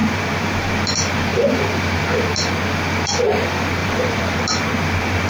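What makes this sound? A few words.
computer mouse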